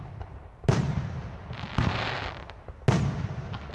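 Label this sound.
fireworks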